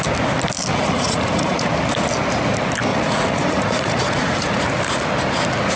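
Boston Terrier chewing on a fresh lotus flower stem: irregular short crisp crunches and snips as the stalk is bitten, over a steady background hiss.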